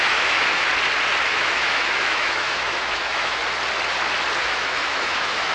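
Audience applauding steadily after an introduction, a thick even patter of many hands clapping.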